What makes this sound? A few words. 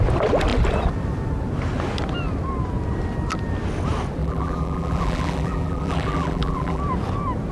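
kayak paddle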